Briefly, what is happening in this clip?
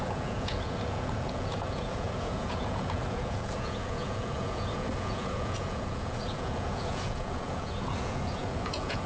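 Steady loud rumbling noise throughout, with scattered light clicks and knocks of plastic interior trim and clips being handled.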